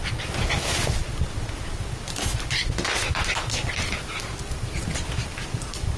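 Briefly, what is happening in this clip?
Miniature dachshund panting as it runs about.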